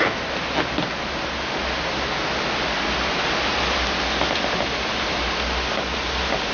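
Heavy rain mixed with small hail pelting down in a thunderstorm: a steady hiss with a few scattered sharp ticks of hailstones striking.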